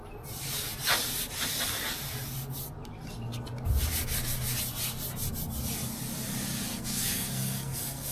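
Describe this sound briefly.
Sandpaper being rubbed back and forth by hand over a car body panel.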